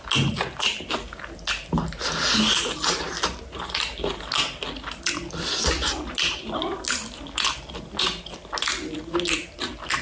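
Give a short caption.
A person chewing a mouthful of food close to the microphone, mukbang-style: quiet, with many small irregular clicks and smacks of the mouth.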